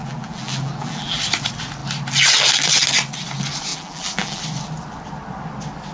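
Gloved hands handling a small plastic security camera and its stand: light clicks and rubbing, with one louder rustling scrape lasting about a second, a little over one and a half seconds in.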